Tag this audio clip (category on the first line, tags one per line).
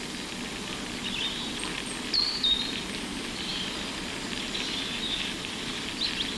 Soundscapes > Nature
natural-soundscape
artistic-intervention
field-recording
data-to-sound